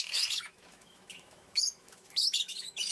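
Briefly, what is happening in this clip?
A flock of African lovebirds chattering in long bursts of shrill, rapid chirps and squeaks, with quieter gaps between the bursts and wings fluttering now and then. There are a couple of short knocks.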